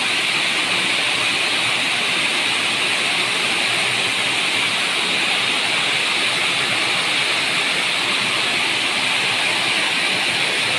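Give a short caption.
Mountain stream rushing over boulders in small white-water cascades: a steady, even rush of water with no breaks.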